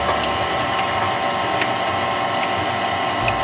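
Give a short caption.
KitchenAid Classic stand mixer running steadily, its flat beater turning through cake batter in a stainless steel bowl as the eggs are beaten in; an even motor whine with a few faint ticks.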